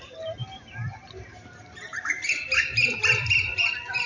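A small animal's rapid run of shrill chirps, about six or seven a second, starting about two seconds in, over faint scattered bird chirps.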